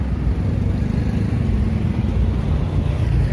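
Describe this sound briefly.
Road traffic: cars and motorbikes running past in a steady low rumble.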